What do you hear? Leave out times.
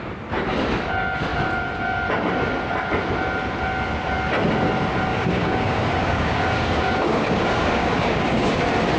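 Hankai Tramway tram, car 706, approaching on its track and drawing up at a stop, its running noise growing steadily louder.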